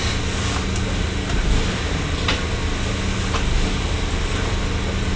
Soundscapes > Urban
As heard sitting on the number 9 bus to Southampton.
bus, Southampton, UK, transportation, transport, engine, vehicle